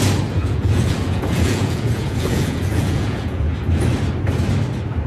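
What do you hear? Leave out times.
Norfolk Southern freight train rolling past with a steady low rumble, its wheels clicking over the rail joints again and again.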